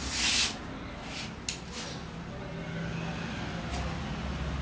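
Water spray bottle spritzing wet hair: one hiss about half a second long, then a few shorter hisses and a sharp click between one and one and a half seconds in.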